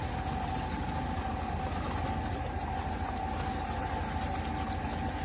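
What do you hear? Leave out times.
Water tanker truck's engine running steadily, driving water out of a fire hose that gushes into a plastic tub.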